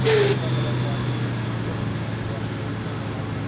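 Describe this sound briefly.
Lowered early-1960s Chevrolet C10 pickup idling, with about ten short air hisses as its air-ride suspension valves fill and dump the bags to raise and lower the truck.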